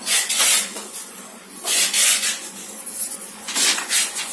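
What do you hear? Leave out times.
Hands in disposable gloves handling a glossy glass perfume bottle and its cap: irregular clicks, taps and scuffing as it is gripped, turned over and set down.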